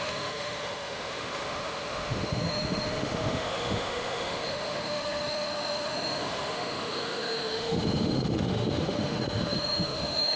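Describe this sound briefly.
Quadcopter drone's electric motors and propellers whining steadily in flight, the pitch drifting up and down as the throttle changes.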